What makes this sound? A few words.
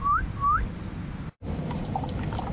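bird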